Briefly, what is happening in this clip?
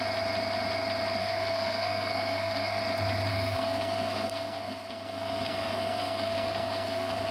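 Metal lathe running steadily while turning down a rusty steel shaft held on a tailstock centre, with a constant gear whine over a low motor hum.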